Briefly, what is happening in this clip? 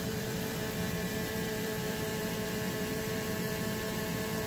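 Steady drone of running machinery: a continuous low rumble with several constant humming tones over it.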